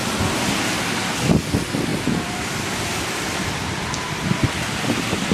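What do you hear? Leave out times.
Steady noisy wash of wind and falling snow and sleet on a city street with traffic, with wind gusting on the phone's microphone in irregular low thumps.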